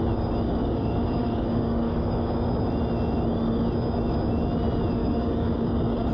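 Steady low mechanical rumble with a constant-pitch hum running through it, and faint high tones gliding up and down above it.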